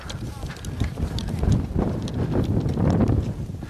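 Wind buffeting the camera microphone: an uneven, gusty rumble that swells through the middle and eases near the end, with faint scattered clicks and taps over it.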